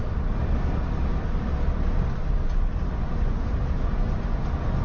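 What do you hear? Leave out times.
Steady low rumble of tyre and road noise inside the cabin of a KSRTC Olectra electric bus driving along a highway.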